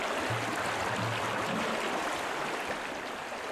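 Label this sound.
river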